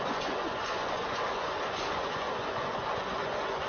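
Lottery draw machine mixing its numbered balls: a steady rush with the balls clattering against one another and the chamber walls, continuous throughout.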